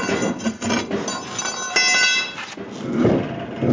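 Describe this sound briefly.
A big hay-baler tire on its steel rim being rocked and pulled off the hub: knocks and scraping.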